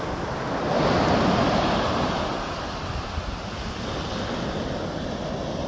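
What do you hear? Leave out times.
Small waves breaking and washing up a sandy beach.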